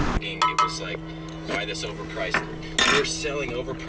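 Spoon and mug clinking: a few light clicks, then a louder clatter about three seconds in. A steady low hum runs underneath.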